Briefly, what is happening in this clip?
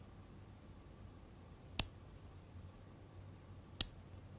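5 mm magnet balls snapping together one at a time.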